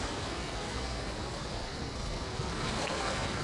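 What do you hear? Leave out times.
Sea waves breaking and washing over a rocky shore, a steady roar of surf.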